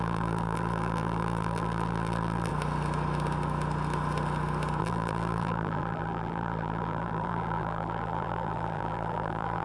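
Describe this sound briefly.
Stick-welding arc on a 7018 electrode crackling steadily as a fillet weld is run, over the steady running of the Lincoln Ranger engine-driven welder's engine.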